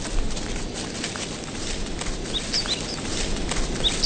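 Outdoor ambience with small crackles and rustles throughout, and a bird giving short, falling chirps from a little past halfway.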